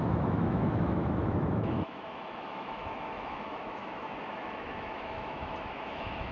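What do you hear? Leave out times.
Twin-engine jet airliner's turbofan engines at takeoff power through its takeoff roll and lift-off, a loud, steady rumble.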